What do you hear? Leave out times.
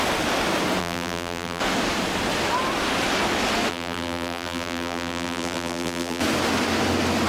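Outboard-powered center-console boats running through rough inlet water: a steady engine drone under the rush of wake, spray and breaking surf, with wind buffeting the microphone.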